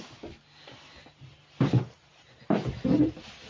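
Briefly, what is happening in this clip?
Footsteps going down the narrow staircase of a converted bus: about six uneven thuds, with a light rustle between the later steps.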